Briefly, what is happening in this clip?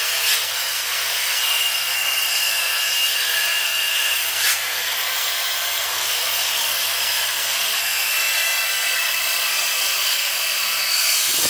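Handheld electric circular saw cutting through a thick timber brace: it starts suddenly and runs steadily, a rasping cut with a steady high whine from the blade and motor.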